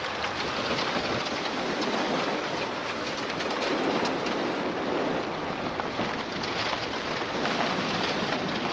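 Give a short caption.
Wind rushing over the microphone and road noise from a moving car, with a few short knocks.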